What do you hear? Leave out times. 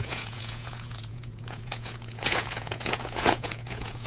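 Plastic wrappers of Panini Prizm football card packs being torn open and crinkled by hand, in irregular bursts with short pauses between them.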